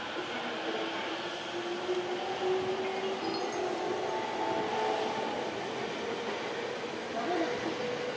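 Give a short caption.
Electric commuter train accelerating out of a station, its traction motors giving a whine that rises in pitch as it gathers speed, over steady wheel-on-rail running noise.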